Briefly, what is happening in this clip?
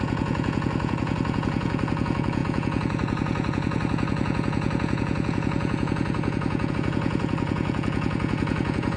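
Kubota RT120 single-cylinder diesel engine on a two-wheel walking tractor running steadily under load as the tractor's cage wheels work through a flooded paddy, its firing beat even throughout.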